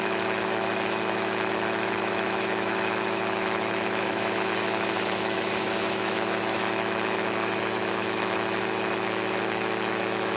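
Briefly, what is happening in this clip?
Gyroplane's engine and propeller running steadily in cruise flight, one constant drone that doesn't change, with an even rush of wind noise over it.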